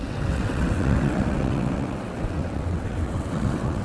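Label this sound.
surf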